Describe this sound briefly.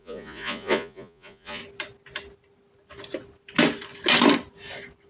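Irregular clicks, taps and small knocks from hands working a plastic modular switch-and-socket board: wires are pushed into its terminals and the terminal screws are turned with a small screwdriver. A few louder knocks stand out.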